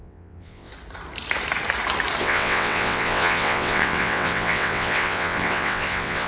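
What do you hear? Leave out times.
Concert-hall audience applauding.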